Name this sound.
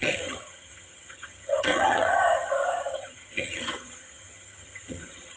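wok stirring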